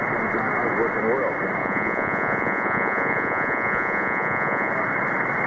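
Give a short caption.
Shortwave receiver audio from the 160-metre amateur band in lower sideband: steady static hiss cut off above the voice range, with weak voices of ham operators faintly heard under the noise.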